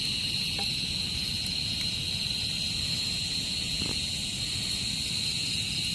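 Steady, high-pitched evening insect chorus, unbroken throughout.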